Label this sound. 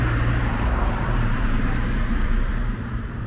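car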